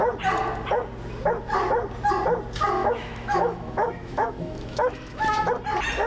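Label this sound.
dogs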